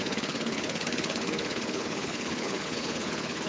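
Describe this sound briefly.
UH-60 Black Hawk helicopter running on the ground, its twin turboshaft engines and spinning main and tail rotors making a steady, loud drone with a fast beating pulse.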